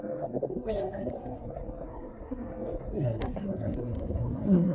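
Muffled underwater rumble and gurgling picked up by a submerged action camera, with a few clicks and a short loud low tone near the end.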